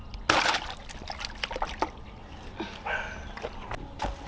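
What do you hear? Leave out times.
Water splashing and sloshing in irregular, repeated strokes of varying strength.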